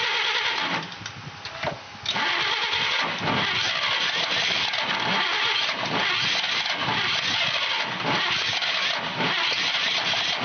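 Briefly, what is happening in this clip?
Starter cranking the 1948 Chevrolet Fleetmaster's inline-six over in two long runs.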